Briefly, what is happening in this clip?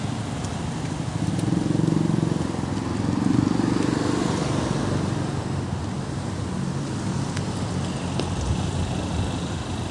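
Road traffic.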